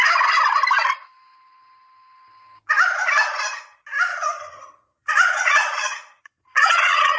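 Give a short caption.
Domestic turkeys gobbling.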